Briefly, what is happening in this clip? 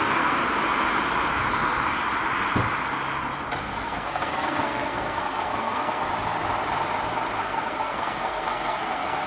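Scania P360 fire engine's five-cylinder diesel idling steadily, under a hiss of passing road traffic.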